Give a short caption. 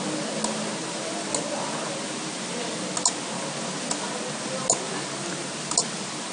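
Computer mouse clicking.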